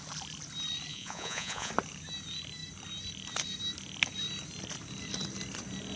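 Night chorus of frogs and insects: a steady high pulsing trill, broken by a few sharp clicks. A low hum grows louder near the end.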